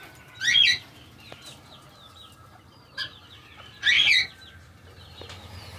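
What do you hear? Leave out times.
Collared doves' wings flapping in short bursts as they take off and land among the aviary perches, with a few loud chicken calls.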